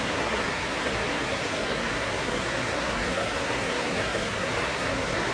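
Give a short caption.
River water pouring over a concrete weir: a steady, even rushing.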